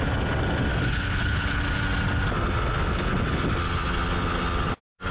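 A 50 cc motorcycle engine running steadily while riding, with a constant whine and heavy wind noise on the microphone. The sound cuts out for a moment about four and a half seconds in.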